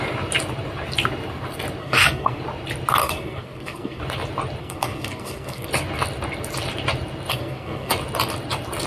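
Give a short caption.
A person eating fried instant noodles and rice with a metal spoon: chewing and mouth noises.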